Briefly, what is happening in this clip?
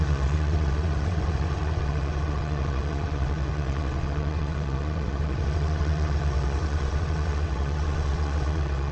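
Engine of an off-road vehicle crawling along a rough forest track, a steady low drone heard from inside the vehicle.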